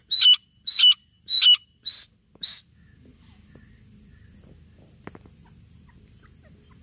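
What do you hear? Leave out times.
Grey francolin calling: loud, high, quickly repeated notes in a run of bursts with short gaps between them.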